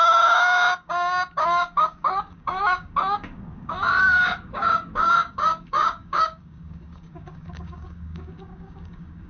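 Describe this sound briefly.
Backyard chickens calling.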